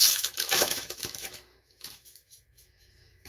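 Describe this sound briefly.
A plastic Magic.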